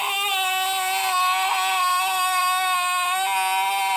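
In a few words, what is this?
human voice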